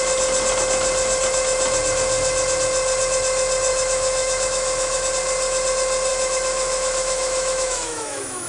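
South Bend milling machine spindle, driven by a VFD, running at speed with an end mill milling a pocket in aluminium: a steady whine of several tones over a cutting hiss. About 7.8 s in, the spindle is switched off and the whine falls in pitch as it coasts down, with a brief high whistle near the end.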